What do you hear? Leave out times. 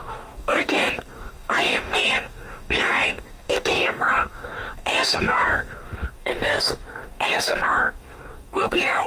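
A man whispering close to the microphone, in short phrases with brief pauses.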